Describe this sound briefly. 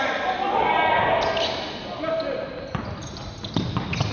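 Several voices talking and calling out in an echoing gymnasium, with a basketball bouncing on the hardwood court now and then.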